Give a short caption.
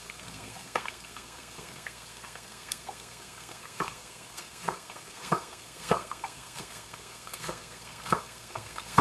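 Kitchen knife chopping red onion on a wooden cutting board.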